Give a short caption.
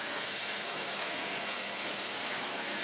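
Automatic A4 paper roll-to-sheet cutting and ream-wrapping machine running with a loud, steady mechanical noise.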